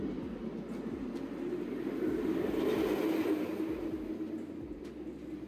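Rocky Mountain Construction hybrid roller coaster train rumbling along its steel track over the wooden structure, swelling to its loudest about halfway through as it passes close and then easing off.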